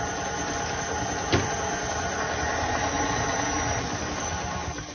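KitchenAid Artisan stand mixer running steadily, its flat beater mixing a runny pie batter in the stainless steel bowl, with one sharp tick about one and a half seconds in. The mixer is switched off near the end and the hum dies away.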